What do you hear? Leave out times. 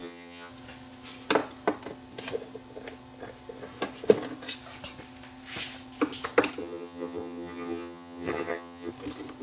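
Screwdriver taking screws out of a turntable's composite bottom cover: scattered small clicks and taps of the tool, the screws and the plastic base being handled, over a steady low hum.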